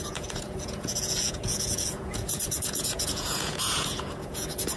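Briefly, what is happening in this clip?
Marker pen scratching on paper in quick back-and-forth colouring strokes, in short runs with brief pauses.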